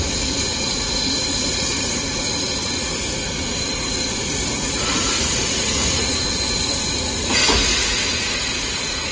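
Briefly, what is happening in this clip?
Steady hiss of steam in the cab of Southern Railway 4501, a 2-8-2 Mikado steam locomotive.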